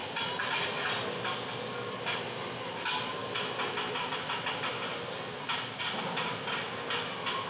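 Steady high-pitched insect drone with a low background hum, broken by many short, irregular clicks.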